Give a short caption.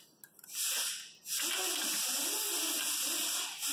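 Metal clinks and taps of parts being handled in an engine bay.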